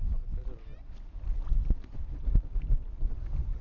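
Strong wind buffeting the microphone: a loud, gusting low rumble, with a faint voice under it in the first second.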